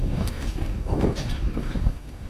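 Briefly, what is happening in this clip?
Wind buffeting the microphone over a mountain bike's tyres rolling on dirt and rock, with irregular knocks and rattles from the bike.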